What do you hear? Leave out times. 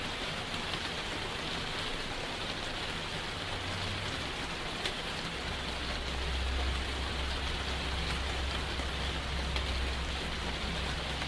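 Steady rain falling, an even hiss of drops.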